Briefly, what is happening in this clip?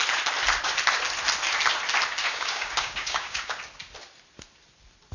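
Audience applauding.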